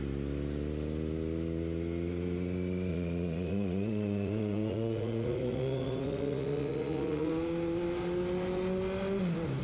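Kawasaki Z900's inline-four engine under acceleration, its pitch rising slowly and evenly for about nine seconds, then dropping sharply near the end as the throttle closes.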